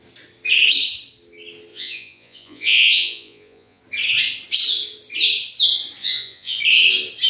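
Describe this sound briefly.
Caged songbirds chirping and singing: short, separate high call notes.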